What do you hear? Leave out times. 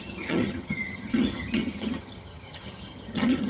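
Wheelbarrow knocking and rattling as it is pushed over paving slabs.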